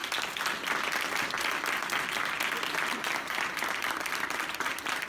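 Audience applauding loudly, with some hands clapping close by.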